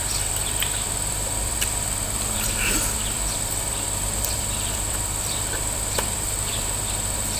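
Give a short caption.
Eating with the hands: small scattered clicks and smacks of chewing and of fingers working rice and tearing fried chicken, over a steady low hum and a thin, steady high whine.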